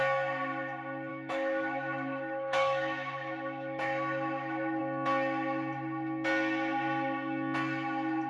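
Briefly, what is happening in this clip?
Church tenor bell being rung down: its clapper strikes the swinging bell in quick, even succession, each stroke ringing on into the next over a steady deep hum.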